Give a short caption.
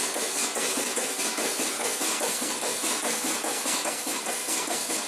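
Kromhout 2H3 marine diesel engine running steadily, heard close up in the engine room as a fast, even mechanical knocking.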